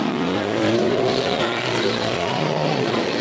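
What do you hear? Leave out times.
A car engine revving hard.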